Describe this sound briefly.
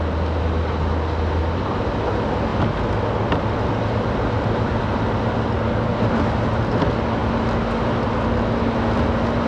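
Car being driven on the road: steady tyre and road noise under a low engine drone.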